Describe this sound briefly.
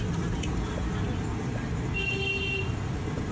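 Street-stall ambience.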